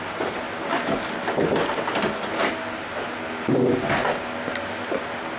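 Scattered knocks and clatters, as of objects being handled or bumped, over a steady background hiss; the loudest cluster comes about three and a half seconds in.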